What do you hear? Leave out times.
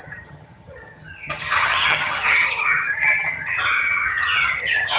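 Small birds chirping and trilling over and over: rapid series of short, high, falling notes, with a few brief pauses.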